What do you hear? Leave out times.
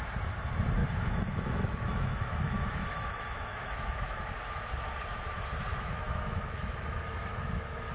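Vossloh G 1206 diesel-hydraulic locomotive running light past and drawing away, its engine sound fading steadily.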